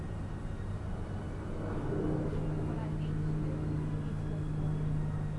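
A steady low mechanical hum; about one and a half seconds in, a steadier low drone joins it.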